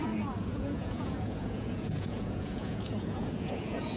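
Supermarket background: a steady low hum under faint voices, with one sharp knock about two seconds in.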